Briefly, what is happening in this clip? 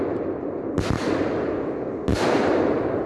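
Jorge 'Imagine' fireworks cake firing a long run of shots.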